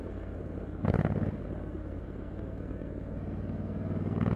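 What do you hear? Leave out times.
2021 Honda Africa Twin 1100 DCT's parallel-twin engine running while ridden at an easy pace in D mode, its note rising and falling. There are several short louder moments along the way.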